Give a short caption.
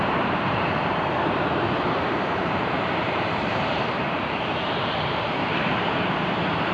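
Jet engines of a taxiing Boeing 737 airliner.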